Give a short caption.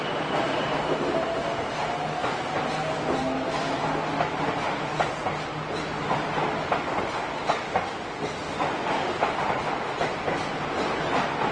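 Odakyu Romancecar electric train running along an underground station platform: a steady rumble of wheels on rail.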